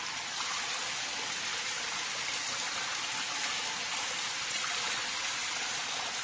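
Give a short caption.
Waterfall rushing with a steady, even hiss of falling water.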